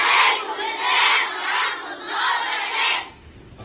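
A class of children shouting a reply in unison: three loud chanted phrases, ending about three seconds in.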